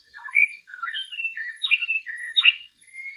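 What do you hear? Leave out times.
A songbird singing a varied run of clear whistled phrases and chirps that glide up and down. Low muffled thumps come at times through the first two-thirds.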